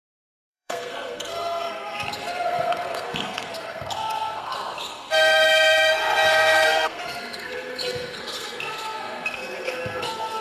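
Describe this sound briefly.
Basketball game on an indoor hardwood court: the ball dribbling and bouncing amid players' and crowd voices in a large hall.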